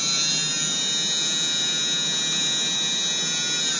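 Small DC motor of a Panasonic EY503 cordless screwdriver, run on a bench power supply with its bronze bush bearings freshly oiled, giving a steady high-pitched whine. Near the end its pitch drops as the motor slows.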